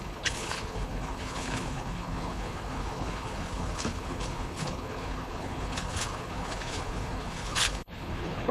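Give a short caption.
Skid steer loader engine idling steadily, with scattered scrapes and clatters of a spade shovel digging loose dirt and tossing it into the loader's steel bucket.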